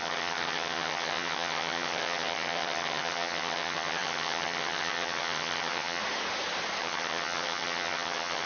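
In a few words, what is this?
model train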